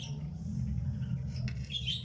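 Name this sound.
birdsong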